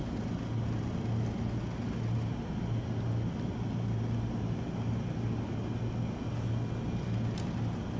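A stationary JR 205 series electric train with its onboard equipment running, giving a steady low hum that pulses gently. A few faint clicks come near the end.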